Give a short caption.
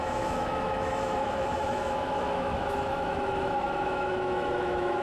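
Hanshin 1000 series electric train running, heard from inside the passenger car: wheel and track rumble under the whine of its traction motors and inverter. The whine holds several tones at once, which drift gradually lower in pitch, as when the train slows toward a station.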